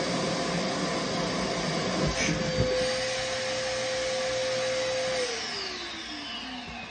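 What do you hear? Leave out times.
Vacuum cleaner running steadily with a hum, drawing T-shirts into its wide hose nozzle, with a few brief knocks along the way.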